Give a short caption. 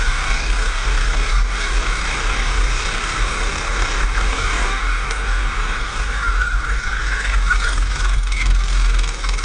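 Go-kart engine running at racing speed, its pitch rising and falling with the throttle, over a steady deep rumble.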